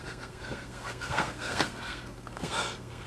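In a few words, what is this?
breathing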